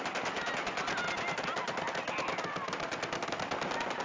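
Automatic gunfire: long unbroken bursts of rapid, evenly spaced shots, with voices crying out beneath them.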